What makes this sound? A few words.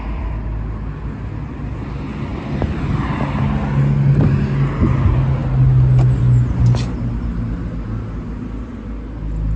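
car engine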